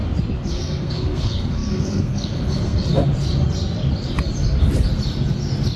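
Birds chirping over and over, about two short high chirps a second, over a low steady background sound.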